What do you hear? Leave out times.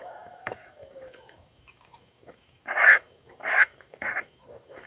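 Spoon and fork clicking and scraping against a plate while scooping rice.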